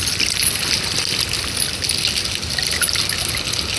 hydrophone recording on Burgaz ada, Istanbul
trying a self made hydrophone on a visit to Burgaz Island
22 February 2010, 14:54